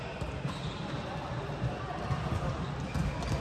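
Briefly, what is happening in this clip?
Volleyballs being struck and bouncing on a sports-hall court, giving irregular sharp thuds, over the chatter of players in a large hall.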